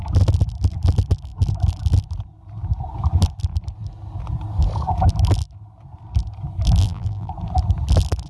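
Mountain bike rolling downhill over a rough dirt and rock trail: a heavy, uneven low rumble with frequent clicks, knocks and rattles as the bike bounces over bumps.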